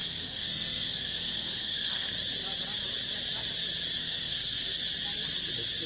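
Steady, unbroken high-pitched chorus of insects such as cicadas or crickets, with faint short chirps underneath.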